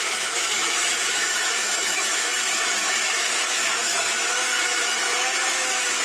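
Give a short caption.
Ajnur electric mixer grinder running continuously, its stainless steel jar grinding ginger and garlic with a little water into a paste. A steady, loud motor whir with the pitch wavering slightly.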